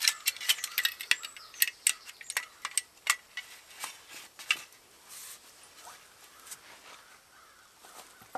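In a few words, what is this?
saw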